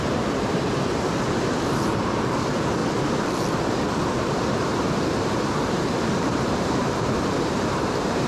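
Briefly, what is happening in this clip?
Steady rush of a mountain stream pouring over small cascades and riffles into a pool.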